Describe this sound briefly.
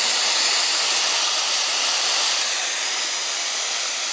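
Steady hiss of steam escaping from a standing steam locomotive.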